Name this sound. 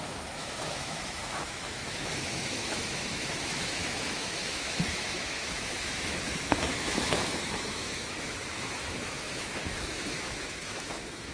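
lake waves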